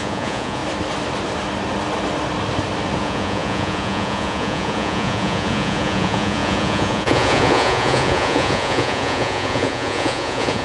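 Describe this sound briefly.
Passenger train running along the track: a steady rumble with wheels clicking over rail joints.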